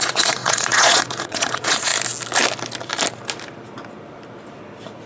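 A 2013 Topps Tribute baseball card pack wrapper being torn open and crinkled by hand, a dense run of crackly rustling that stops about three and a half seconds in.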